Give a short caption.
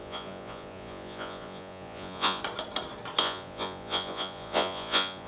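Metal spoon stirring peanut butter into hot water in a small ceramic bowl, clinking and scraping against the bowl.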